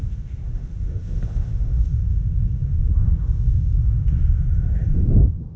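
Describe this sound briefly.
Wind buffeting the microphone in a low, steady rumble, with faint voices of players and spectators in the background.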